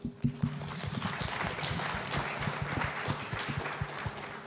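Audience applauding: a few scattered claps first, then steady clapping that dies away near the end.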